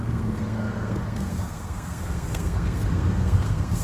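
Engine and road noise heard inside the cabin of a 2018 Honda Accord while it is being driven: a steady low hum.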